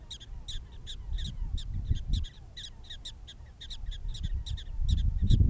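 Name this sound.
prairie dog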